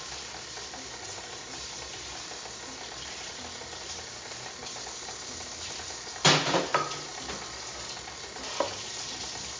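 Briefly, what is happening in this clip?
A spoon stirring and scraping in a mixing bowl of cookie dough.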